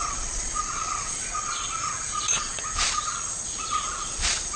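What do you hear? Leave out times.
Woodland ambience: a steady high insect hum.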